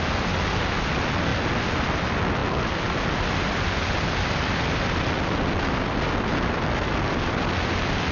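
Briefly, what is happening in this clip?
Robinson R22 helicopter in flight: a steady low drone from its piston engine and rotors under heavy, constant wind rush on the microphone.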